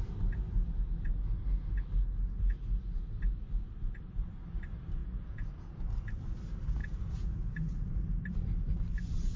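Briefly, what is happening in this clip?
Low road and tyre rumble inside the cabin of an electric Tesla Model 3 driving over city streets.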